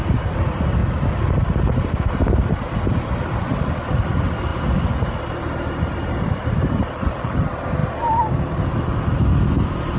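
Wind buffeting the microphone of a Rusi RFi 175 scooter while it is ridden, with the scooter's engine hum underneath. A short high chirp comes about seven and a half seconds in.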